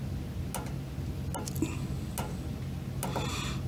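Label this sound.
push button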